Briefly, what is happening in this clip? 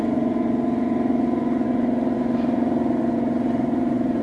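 Steady drone of a marine engine, several held tones together, over a haze of rushing water.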